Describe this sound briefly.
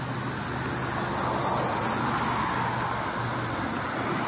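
Road traffic on a wide multi-lane city road: a steady wash of tyre and engine noise, with several cars passing close by, each swelling and fading.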